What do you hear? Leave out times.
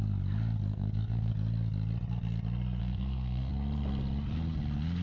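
Off-road vehicle engine running at low revs while crawling over a rocky trail. Its pitch rises and falls gently as the throttle changes.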